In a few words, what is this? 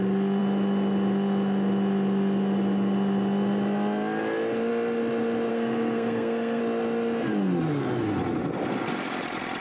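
motorcycle engine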